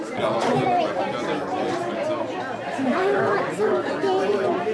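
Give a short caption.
Chatter of several people talking at once, with no single clear voice.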